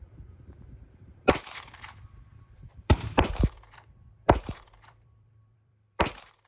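Pistol firing five shots at an uneven pace, two of them in quick succession about three seconds in.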